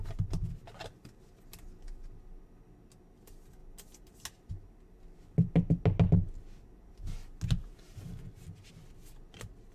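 A stack of basketball trading cards being handled and flipped through by hand: light clicks and slides of card stock, with a quick run of loud taps about five and a half seconds in.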